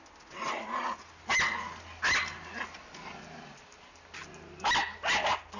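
Jagdterrier barking sharply at a rabbit it is trying to reach: about four loud barks in two pairs, with lower growling sounds in between.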